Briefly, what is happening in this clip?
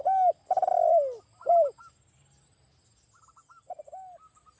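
Spotted dove and zebra dove cooing together.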